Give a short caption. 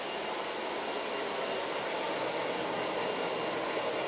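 Vibrating sieve powder-handling equipment running: a steady, loud rushing noise with a faint high whistle.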